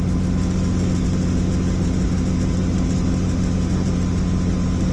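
Helicopter in flight: a steady, unchanging drone of rotor and engine with a strong low hum.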